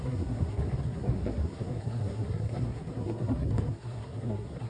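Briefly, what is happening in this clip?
Steam-hauled narrow-gauge train running along the line, heard from a coach: a steady low rumble of wheels on the rails with irregular small knocks.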